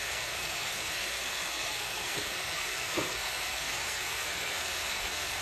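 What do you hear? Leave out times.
Ground beef, bell peppers and onions sizzling steadily in a frying pan, with a few scattered pops and crackles.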